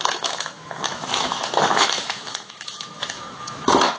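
Paper user manual rustling and crinkling as it is folded and handled, with a couple of louder rustles about two seconds in and near the end.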